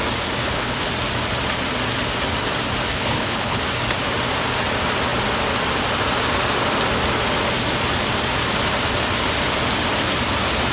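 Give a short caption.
Torrential rain falling steadily in a thunderstorm, a dense even hiss.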